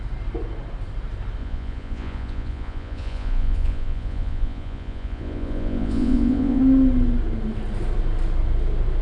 cologne, south, ubierring, sb wäscherei
soundmap: cologne/ nrw
sb wäscherei am ubierring, köln sued, mittags
project: social ambiences/ listen to the people - in & outdoor nearfield recordings